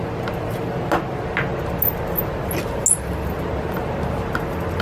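A few small, sharp clicks and light metallic ticks, the loudest about a second in and about three seconds in, from a precision screwdriver and the tiny screws of the flex-cable bracket inside an opened iPad Pro. A faint steady hum runs underneath.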